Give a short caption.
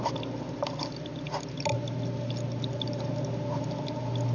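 Underwater sound picked up through a sealed camera housing submerged in an aquarium.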